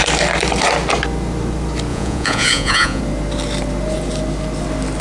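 Spoon and plastic cream cheese tub being handled: a quick run of clicks and scrapes in the first second, then another short burst of scraping and clinking about two and a half seconds in.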